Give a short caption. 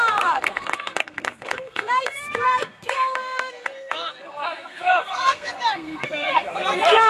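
Spectators' voices at the soccer field: overlapping talk and calls.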